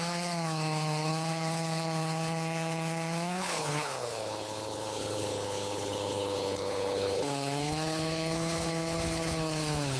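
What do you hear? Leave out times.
Chainsaw running hard and cutting wood. Its pitch sags and recovers several times as the chain bites under load.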